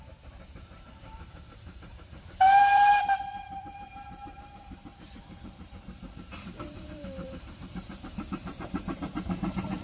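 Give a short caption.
A narrow-gauge Garratt steam locomotive standing and hissing steam.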